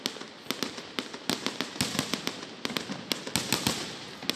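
Aerial fireworks display: shells bursting in the sky, many sharp bangs in quick, uneven succession.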